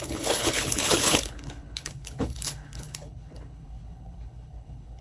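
Plastic packaging crinkling and rustling as items are handled in a cardboard box, stopping about a second in, followed by a few light clicks and taps of paper and cardboard.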